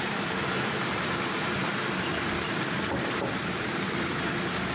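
Wild leeks, chili and bacon sizzling and bubbling in a frying pan just after a shot of cooking wine, a steady hiss. Two faint clicks about three seconds in.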